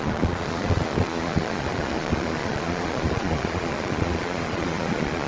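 Ocean surf washing on the beach as a steady rush, with wind buffeting the microphone in a low rumble.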